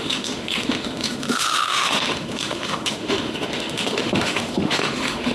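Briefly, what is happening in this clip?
Crispy fried pork knuckle (chicharon) being bitten and chewed, a steady run of small crunches and crackles of the crisp skin.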